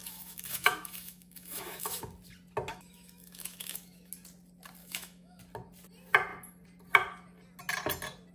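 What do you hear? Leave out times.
A kitchen knife and vegetables being handled on a wooden cutting board while an onion is peeled and a squash is cut: irregular sharp knocks and clatters, over a faint steady low hum.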